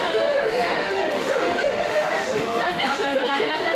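Many students talking at once: a steady, overlapping chatter of voices with no single speaker standing out.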